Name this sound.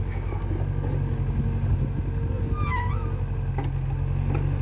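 excavator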